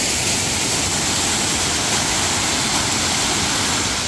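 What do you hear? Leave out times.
A steady rushing noise with no clear rhythm or tone.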